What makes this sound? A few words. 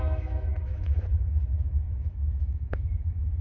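train horn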